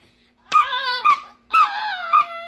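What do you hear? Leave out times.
A loud, long, high-pitched held squeal.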